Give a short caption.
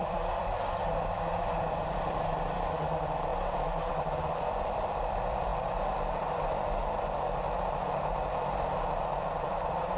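Radio-controlled model airplane in flight, heard from a camera mounted on it: a loud, steady rush of motor and wind noise.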